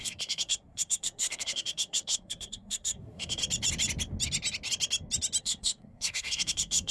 Athens, on Strefi hill, young tits' nest in a lamp post, after a few seconds, a parent bird flew in, touching the microphone.
(Sony PCM D50, Primo EM172)
Athina, Greece, 9 April 2016